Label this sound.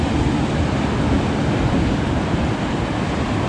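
ocean surf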